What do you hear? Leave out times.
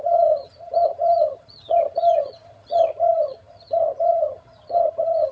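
Spotted doves cooing.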